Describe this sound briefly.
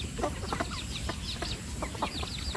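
A flock of free-range chickens clucking as they forage.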